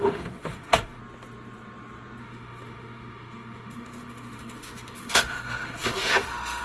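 Sharp metallic clinks of a metal cannonball sinker mold knocking against a lead melting pot as molten lead is poured into it: two clinks about a second apart near the start, then a cluster of clinks and clatter near the end, over a faint steady hum.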